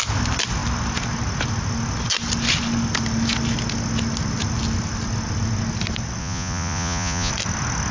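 Adhesive tape ripped off the roll in a few short tearing bursts near the start and again around two to two and a half seconds in, with lighter crackles as it is pressed along the canoe's gunwale, over a steady low hum.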